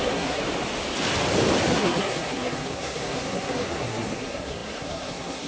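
Ocean surf washing up a beach in a steady rushing hiss. A wave swells up about one and a half seconds in, and then the rush slowly eases off.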